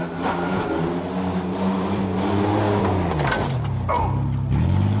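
Pickup truck engine running hard on a dirt track, its pitch dropping sharply about four and a half seconds in and then climbing again as the throttle comes back on. A few sharp knocks are heard about three and a half seconds in.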